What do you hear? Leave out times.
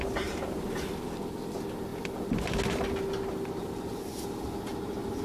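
Cab of a Chichibu Railway 1000 series electric train pulling away from a station.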